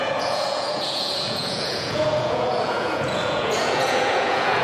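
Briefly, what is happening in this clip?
Indoor basketball game: the ball bouncing on the hardwood court, many short high sneaker squeaks, and players' indistinct voices, all echoing in a large gym.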